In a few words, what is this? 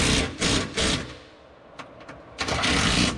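impact wrench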